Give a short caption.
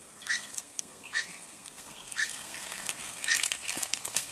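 Crackling and rustling of dry bamboo leaves and twigs underfoot as someone steps slowly through leaf litter.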